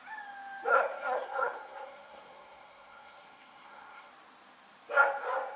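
Dog barking at night: three quick barks about a second in, led in by a brief whine, then two more barks near the end.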